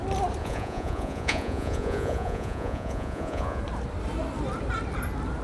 Children's adventure playground, Vltavanů, Praha, Czechia - Children's adventure playground
This playground has some rather high rope walkways leading to steep slides back to the ground, so sitting nearby the sounds of children exploring the possibilities regularly come from above your head. It was a cold and stormy day so not many were here, but they were obviously enjoying it. The right mix of excitement and scariness.
Praha, Česko, 9 April 2022, 13:56